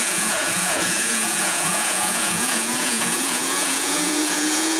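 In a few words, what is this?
blender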